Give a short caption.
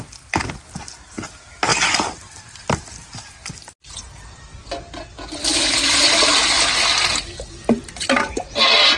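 Wooden spatula slapping and knocking through minced pork in a metal bowl as it is mixed, in irregular sharp knocks.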